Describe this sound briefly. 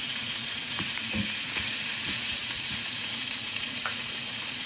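Chicken pieces sizzling in hot oil in a nonstick wok with sautéed ginger, onion and garlic, stirred with a silicone spatula that makes frequent small scrapes and taps against the pan over a steady sizzle.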